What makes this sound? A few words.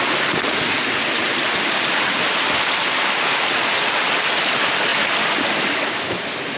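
running water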